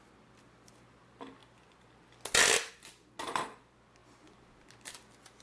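Packing tape being worked onto corrugated cardboard by hand: a few short rasping rips of tape, the loudest two about halfway through, between quieter rubbing and handling.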